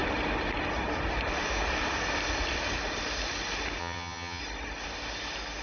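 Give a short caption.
Passenger train and its rear pair of electric locomotives running away into the distance, the rumble of wheels and locomotives fading steadily.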